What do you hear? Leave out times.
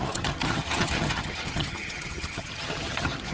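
Fishing reel being cranked while a small largemouth bass splashes and thrashes at the surface as it is reeled up to a kayak, with repeated clicks and splashes.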